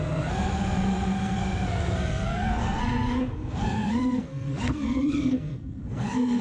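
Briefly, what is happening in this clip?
Loki X5 quadcopter's electric motors and propellers whining close to the onboard camera, the pitch rising and falling constantly with the throttle. There are several brief dips where the throttle is pulled back.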